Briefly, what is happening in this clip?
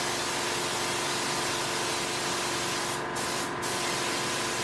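Spray gun hissing as it lays gold matte paint, thinned 1:1, onto a motorcycle wheel. The hiss cuts out briefly many times as the spraying stops and starts, over a steady motor hum.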